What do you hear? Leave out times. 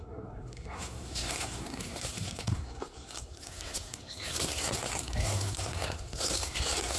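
Footsteps in boots crunching and rustling through dry fallen leaves and dead grass, in an irregular walking pace.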